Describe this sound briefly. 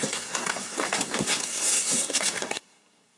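In-shell peanuts rattling and clicking against each other as a handful is scooped from a metal tub and turned in the hand.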